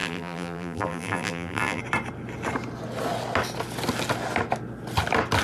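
Plastic spoon tapping and scraping against a bowl of dog food: irregular clicks and knocks, the loudest right at the start.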